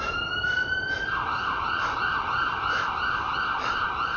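A siren-like wail: a tone that glides upward, then warbles quickly at about four cycles a second.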